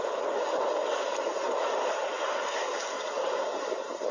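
Steady rush of water and wind as a sailing yacht moves through open sea, with no engine heard; it cuts off abruptly at the end.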